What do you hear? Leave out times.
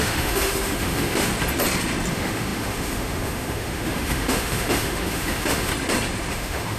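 Passenger train coaches rolling past, their wheels clicking over rail joints, often in quick pairs, above a steady rumble. Late on, the clicks thin out and the rumble fades as the last coach pulls away.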